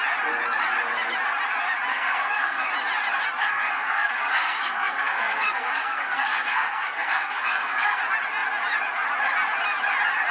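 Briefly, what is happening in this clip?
A large flock of geese circling overhead, many birds calling at once in a dense, unbroken chorus of honks.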